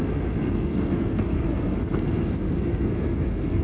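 Steady rumble of a Ryanair Boeing 737-800's jet engines and rushing air, heard from inside the passenger cabin during the descent to land.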